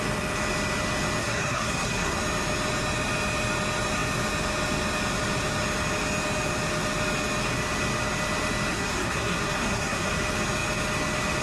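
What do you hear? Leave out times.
Helicopter in steady flight, heard from aboard: continuous engine and rotor noise with a steady high whine over it.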